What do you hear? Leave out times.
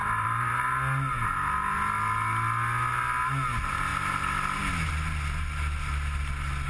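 Motorcycle engine running under way with road and wind noise on the microphone.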